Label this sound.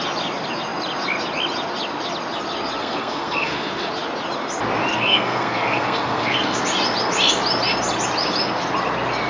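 bird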